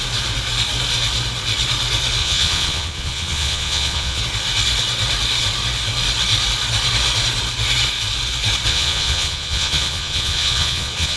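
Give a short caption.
Reading & Northern steam locomotive 425 running along the track, heard from a camera mounted on the outside of its boiler: a loud, steady running noise with a heavy low rumble and no distinct beat.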